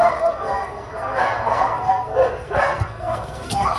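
Dogs barking in a scatter of short, fairly faint barks.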